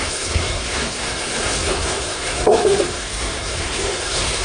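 Aviyal vegetables being stirred in a nonstick kadai, a soft scraping over a steady sizzle as they cook uncovered. One sharp knock of the utensil against the pan about two seconds in.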